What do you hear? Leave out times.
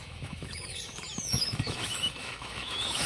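Many overlapping high-pitched chirps and squeaking calls from small animals, with scattered light taps and clicks among them.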